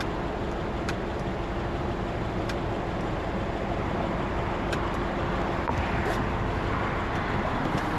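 1999 Honda CR-V's four-cylinder engine idling steadily, heard from inside the cabin, with a single click about five and a half seconds in.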